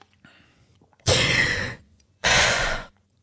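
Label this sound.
breathing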